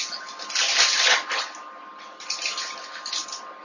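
Wet sloshing and rustling as buttermilk-marinated frog legs are handled with tongs, loudest about a second in, then lighter handling noises.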